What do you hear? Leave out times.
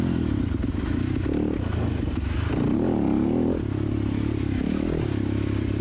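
Dirt bike engine revving up and dropping back repeatedly as it is ridden hard through the gears, with rattling and scraping from the bike over rough ground.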